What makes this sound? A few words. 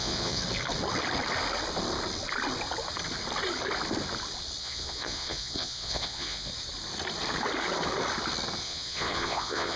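kayak paddling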